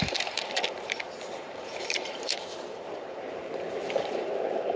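Baitcasting fishing reel clicking rapidly as line is cranked in, thinning out in the first second, then two sharp clicks about two seconds in, over a faint steady background hiss.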